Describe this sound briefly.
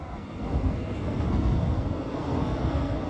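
Metro Trains X'Trapolis electric multiple-unit train passing along the tracks.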